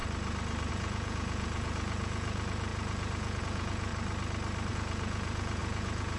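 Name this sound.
tractor engine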